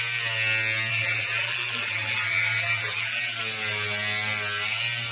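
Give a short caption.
Cordless angle grinder with a thin metal cutting disc slicing through mild steel sheet. It runs steadily with a motor hum and the high hiss of the disc on the steel, its pitch wavering as the grinder is rocked back and forth along the cut.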